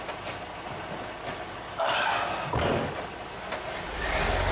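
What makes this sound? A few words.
car door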